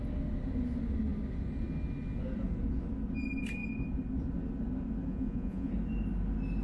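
Tram running along its line with a steady low rumble, and a brief high beep with a click about three and a half seconds in.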